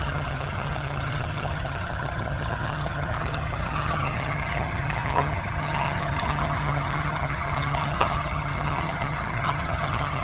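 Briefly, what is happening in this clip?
Small DC diaphragm water pump running with a steady hum, pumping water through the tubes of a DIY cooler.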